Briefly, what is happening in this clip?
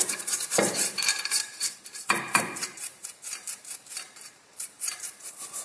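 A stiff brush scrubbing grime off small metal fan-heater motor parts and the motor's coil in a glass dish of water.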